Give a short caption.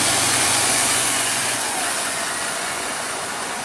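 Mercedes-Benz Citaro city buses moving off and manoeuvring, diesel engines running.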